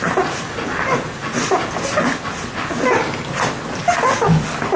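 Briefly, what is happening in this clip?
Two-week-old Bernese Mountain Dog puppies nursing, with frequent short squeaks and whimpers coming irregularly from the litter.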